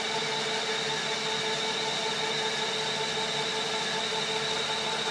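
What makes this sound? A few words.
milling machine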